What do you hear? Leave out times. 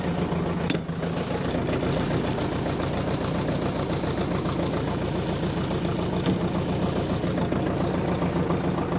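Ford 861 Diesel tractor's freshly rebuilt four-cylinder diesel engine being started.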